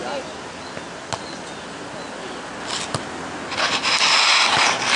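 A sharp slap of a beach volleyball being hit, then a loud scuffing hiss of sand kicked up by a player's feet close to the ground-level microphone, lasting about a second and a half.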